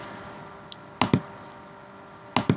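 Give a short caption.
Computer mouse clicking.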